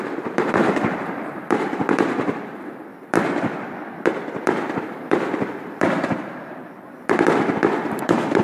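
Aerial firework shells bursting: sharp bangs about every second, irregular, then a quicker flurry of reports about three-quarters of the way through, each trailing off into a rumbling echo.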